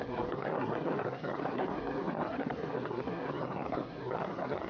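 Gyroplane's engine running at taxi power with a steady hum, mixed with wind rushing and buffeting over the microphone in the open cockpit.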